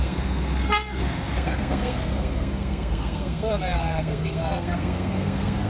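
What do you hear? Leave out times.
Heavy MAN truck's diesel engine running under load as it hauls a crawler crane on a lowboy trailer up a steep hairpin.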